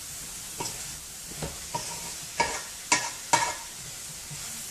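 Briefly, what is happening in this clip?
Chicken gizzards and onion sizzling in oil in a large pan, with a steady hiss, while a wooden spatula stirs them, scraping and knocking against the pan in irregular clicks.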